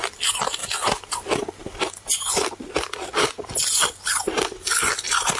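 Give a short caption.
A person biting and chewing packed, snow-like white ice close to the microphone.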